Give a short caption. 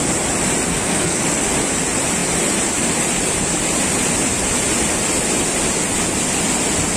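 Steady rush of falling and running water from the Palmichal waterfall and its boulder-strewn mountain creek, with a steady high-pitched hiss over it.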